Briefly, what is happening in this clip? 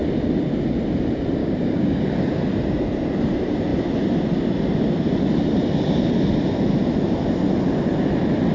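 Surf breaking on a beach with wind buffeting the microphone.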